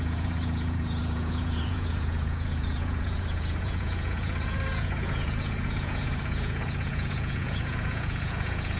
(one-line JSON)
{"title": "Sucharskiego, Szczecin, Poland", "date": "2010-10-18 15:10:00", "description": "Sounds from three working excavators.", "latitude": "53.42", "longitude": "14.52", "altitude": "30", "timezone": "Europe/Warsaw"}